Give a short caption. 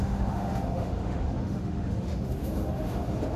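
Steady low rumble of a car driving, the engine and road noise heard from inside, with a faint steady hum and a few light clicks.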